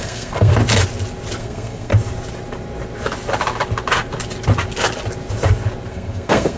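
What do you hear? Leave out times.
Cardboard trading-card boxes being handled, opened and set down on a tabletop: irregular knocks, taps and rustles, some with a dull thud. A faint steady hum runs underneath.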